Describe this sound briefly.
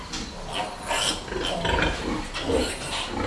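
Many pigs in a farrowing barn, sows and piglets, grunting and squealing in a constant irregular chorus, with short high squeals and scattered sharp knocks throughout.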